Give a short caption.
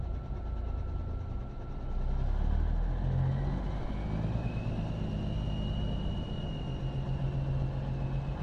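Semi truck's engine running as it tows a side dump trailer, with a high whine that follows the engine speed.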